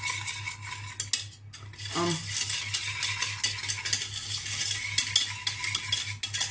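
Wire balloon whisk beating butter and caster sugar by hand in a stainless steel saucepan: rapid, continuous clicking and scraping of the metal wires against the pan. The beating briefly slackens about one and a half seconds in.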